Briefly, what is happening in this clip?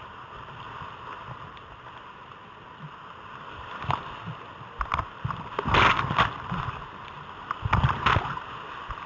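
Whitewater river gurgling and splashing over a camera that is dipping underwater, a steady rush broken by several short loud surges of water.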